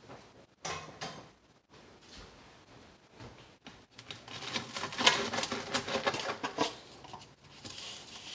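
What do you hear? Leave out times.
Dishes and cutlery clattering: a knife cutting and tapping on a plate and kitchenware being handled. It comes in three bursts with quieter gaps and single clinks between them.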